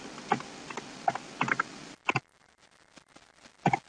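Computer keyboard keystrokes: a handful of separate, irregularly spaced key clicks as a file name is typed, over a faint hiss that drops out about halfway.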